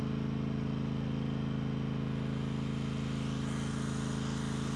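Cub Cadet XT riding lawn tractor's engine running at a steady speed, an even drone with no change in pitch.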